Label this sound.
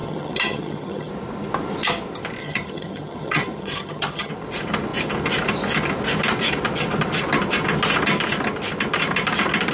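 hand tools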